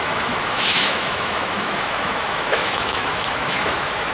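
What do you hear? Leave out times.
Two short rustling swishes, as of grass or brush being handled.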